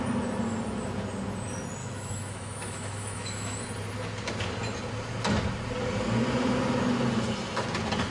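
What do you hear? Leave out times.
Wittke front-loader garbage truck with a Curotto-Can automated cart arm collecting curbside carts. The engine revs up and settles again several times as the hydraulics work the arm.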